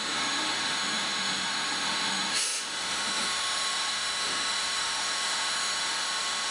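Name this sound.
CNC spindle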